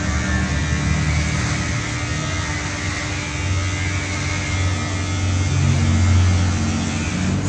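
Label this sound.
hair clippers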